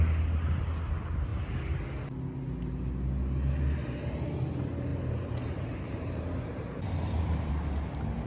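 Roadside ambience: a steady low rumble of road traffic, changing abruptly about two and a half and about six and a half seconds in.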